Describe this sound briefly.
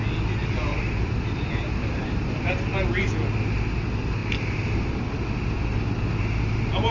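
Steady low hum of idling police vehicle engines, with faint, indistinct voices in the background.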